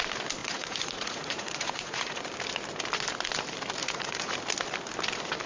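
Wood fire crackling: irregular pops and snaps over a soft steady hiss.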